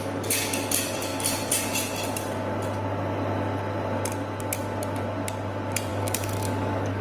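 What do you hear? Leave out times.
Dishes and cutlery clinking.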